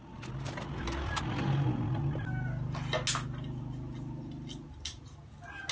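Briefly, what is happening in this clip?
Chickens clucking.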